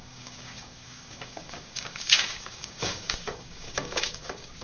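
Sheets of paper rustling and being handled and set down in a desk paper tray: a quick series of brushing, shuffling strokes.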